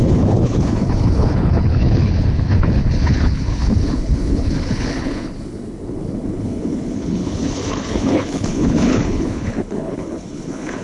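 Wind rushing over a GoPro's microphone during a downhill run in snow, with the hiss of snow sliding under the rider. It is strong at first, eases off about halfway, then builds again.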